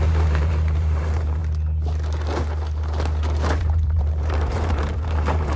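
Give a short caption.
Garden soil poured from a plastic bag onto a layer of straw, with the bag crinkling and rustling and the soil sliding out.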